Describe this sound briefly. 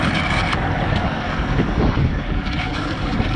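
A boat's motor running steadily under wind and water noise.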